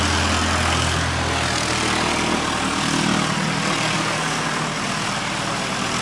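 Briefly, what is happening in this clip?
Light aircraft piston engine running steadily nearby.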